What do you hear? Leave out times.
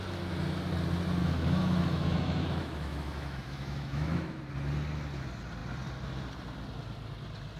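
Farm tractor's diesel engine running steadily under load while pulling a two-furrow plough through the soil.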